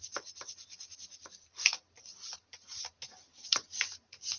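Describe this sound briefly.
Blending brush rubbed over cardstock to colour in ink: a soft, dry scratchy brushing in many short, irregular strokes, with brief pauses between them.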